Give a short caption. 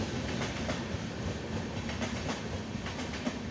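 Indian Railways passenger coaches rolling past: a steady rumble of steel wheels on rail, with a continual clickety-clack of wheels striking the rail joints.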